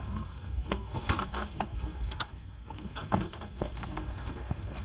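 Steady high-pitched drone of insects, with scattered footsteps scuffing on a dirt and gravel track.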